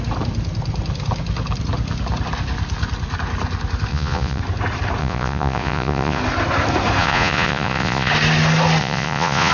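Motorcycle and car engines working up a steep loose-gravel slope, with a low, steady engine pulse. The sound grows louder over the last few seconds as the vehicles come close, with tyre noise on the gravel.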